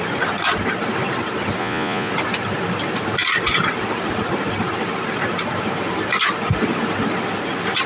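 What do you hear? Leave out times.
Short, irregular rustles and taps of paper being handled as round stickers are peeled and pressed onto a journal page, about a dozen scattered through the stretch.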